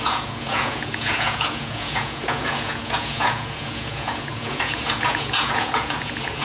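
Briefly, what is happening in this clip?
Metal spoon stirring and scraping a thick ground urad dal paste around an oiled kadai: an irregular run of short scrapes and clicks, with faint sizzling, as the batter is lightly roasted to take off its raw smell. A steady low hum runs underneath.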